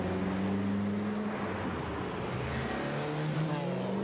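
Sports car engines accelerating past: a steady engine note for the first couple of seconds, then a second engine rising in pitch as it speeds up.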